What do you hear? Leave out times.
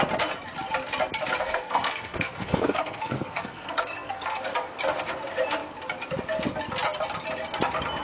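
Small metal collar tags and charms jingling and clinking rapidly as two small dogs tug and tussle over a toy, over a steady hum.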